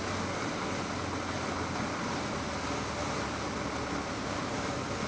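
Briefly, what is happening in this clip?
Single-engine light aircraft's piston engine heard from inside the cockpit with airflow noise.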